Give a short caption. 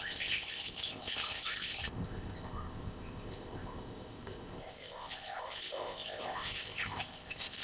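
Soapy water splashing and dripping as an alloy wheel is scrubbed with a sponge and a small brush, in many quick scratchy strokes.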